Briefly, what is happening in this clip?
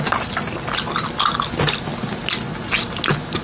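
Close chewing and mouth sounds of eating Andong jjimdak, a soy-braised chicken dish: soft, irregular wet smacks and small clicks.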